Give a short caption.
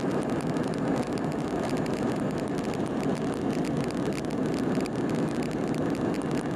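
Steady cabin noise inside an Airbus A320 in its climb after takeoff: engine drone and rushing airflow heard through the cabin, mostly low in pitch and unchanging.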